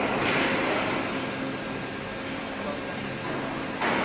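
Plastic injection moulding machine running with a steady machine hum and hiss, with a louder rush of hiss about half a second in.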